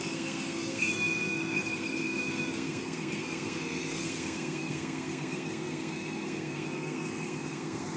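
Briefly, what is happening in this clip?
Wake-surf boat's inboard engine running steadily under way, a constant drone over the rush of the churning wake water behind the boat.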